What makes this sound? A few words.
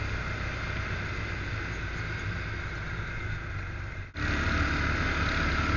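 ATV engine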